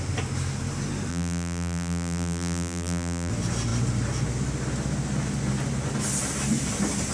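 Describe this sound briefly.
Mercedes-Benz OM-924 LA four-cylinder inline turbodiesel of an OF-1722M bus running steadily, a low engine drone with scattered rattles and clicks.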